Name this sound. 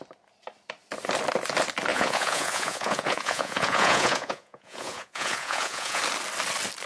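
packaging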